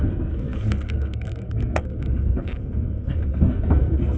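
Moving train heard from inside the carriage: a steady low rumble with irregular clicks and rattles.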